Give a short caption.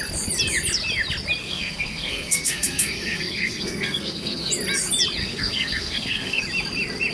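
Many birds chirping and singing over a steady high whine and a low rumble.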